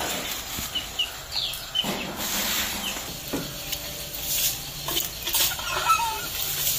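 Chickens clucking faintly, with a few short calls. Soft handling sounds come from ripe palm pulp being squeezed by hand in a steel bowl.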